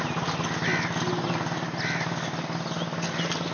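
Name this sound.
animal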